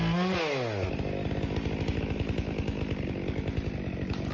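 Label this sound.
chainsaw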